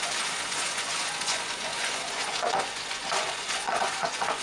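Chicken pieces coated in mayonnaise and chili garlic sauce sizzling in a non-stick frying pan while a spatula stirs them. The spatula scrapes and knocks against the pan, once loudly a little before three seconds in and several times in quick succession near the end.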